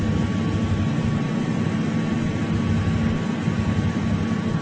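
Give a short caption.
Steady low rumble with a faint hiss, the live ambient sound from the rocket's launch pad, holding even throughout.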